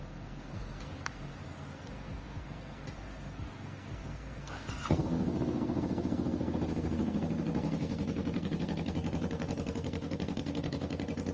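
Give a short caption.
Honda Rebel 500's parallel-twin engine breathing through a custom-built muffler.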